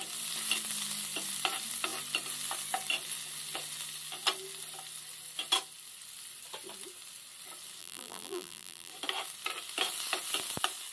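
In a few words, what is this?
frying food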